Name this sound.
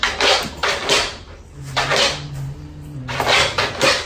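puppy claws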